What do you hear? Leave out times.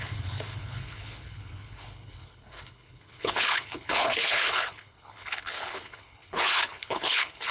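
Gloved hands pressing and scraping loose potting soil into a soft black plastic nursery pot around a transplanted seedling: short bouts of rustling, crumbling scrapes that come and go in four bunches with quiet between.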